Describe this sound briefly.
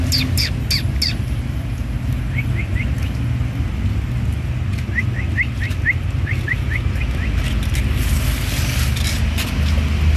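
Small birds giving short, quick chirps in little runs of three or four, over a steady low background rumble.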